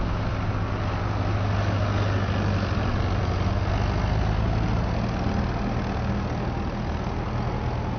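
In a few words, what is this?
tractor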